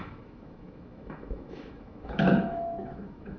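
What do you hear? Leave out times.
Objects being handled on a workbench.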